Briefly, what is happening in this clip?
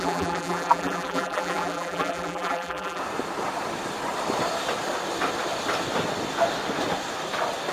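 A heritage railway train running along the line, heard from inside a carriage: a steady rolling rumble of wheels on track, with scattered clicks and knocks from the wheels over rail joints.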